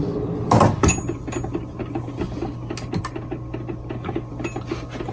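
Tool chest drawer and chrome sockets being handled: a sharp double clack about half a second in, then a run of light clicks and ticks.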